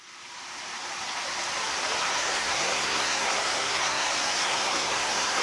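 A steady, even rushing hiss of water-like noise that fades in over the first two seconds and then holds level.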